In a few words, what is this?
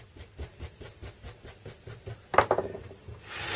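brush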